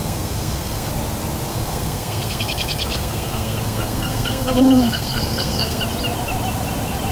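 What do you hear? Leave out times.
Canada goose honking.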